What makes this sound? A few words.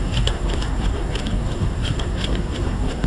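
scissors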